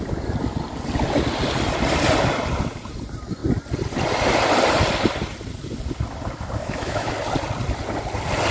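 Small waves breaking and washing up a sandy shore, the hiss of each wash swelling about every three seconds. Wind rumbles on the microphone underneath.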